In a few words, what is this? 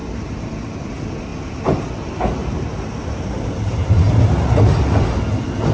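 train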